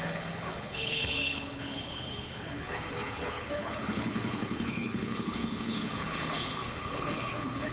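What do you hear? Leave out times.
Steady background noise with a low rumble, like road traffic, and indistinct voices.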